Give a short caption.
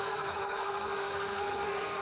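Celestron CGE Pro equatorial mount's motors slewing a C14 telescope.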